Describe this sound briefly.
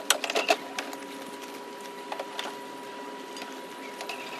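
Electric bleach pump running with a steady hum.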